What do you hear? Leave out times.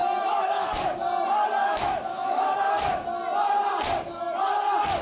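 A large crowd of men chanting a Shia nauha lament in unison.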